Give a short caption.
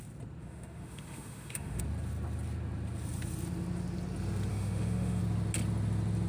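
Car engine and tyre noise heard from inside the cabin while driving.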